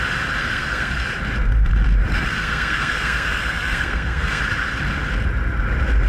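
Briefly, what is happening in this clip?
Dirt bike ridden at speed: engine running steadily under heavy wind rush on the microphone.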